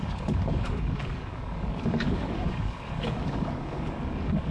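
Wind rumbling on the microphone and water moving around a small fishing boat, with a few sharp knocks and clicks scattered through it.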